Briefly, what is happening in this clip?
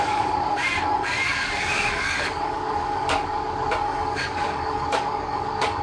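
Huina 1583 RC dump truck's small electric drive motor and gearbox whirring as it drives across a concrete floor and climbs a metal ramp, with a rising whine during two spells of driving, scattered clicks, and a steady hum.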